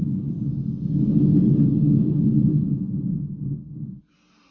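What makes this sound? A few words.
breath on microphone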